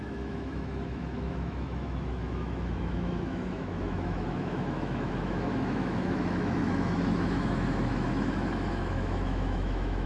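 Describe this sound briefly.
EMR Intercity Class 222 Meridian diesel multiple unit at a platform.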